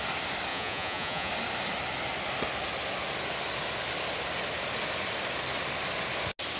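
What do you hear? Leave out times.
Creek water rushing over rocky cascades, a steady hiss that grows slightly louder.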